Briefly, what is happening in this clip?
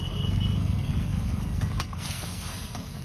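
Chilli chicken sauce bubbling and sizzling in a wok while a metal ladle stirs and scrapes against the pan.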